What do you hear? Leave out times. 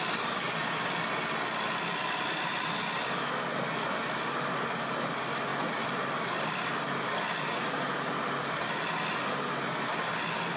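Wheeled forestry harvester running steadily, its engine joined by a steady whine.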